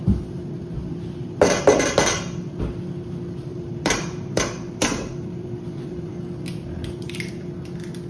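Eggs being tapped and cracked on the rim of a stainless steel mixing bowl: a quick cluster of knocks about two seconds in, then three sharp single taps about half a second apart a little later.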